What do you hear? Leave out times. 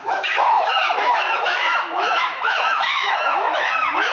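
A group of chimpanzees calling loudly, several voices overlapping in a long run of repeated high calls.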